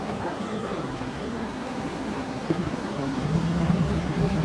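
Muddy floodwater rushing down a street in a flash flood: a steady, churning noise of fast-moving water.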